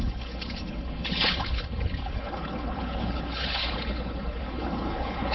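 Water splashing and draining through a perforated titanium sand scoop as it is lifted and shaken to sift out the sand, with louder splashes about one and a half and three and a half seconds in, over a steady wash of water. The sound drops out briefly near the end.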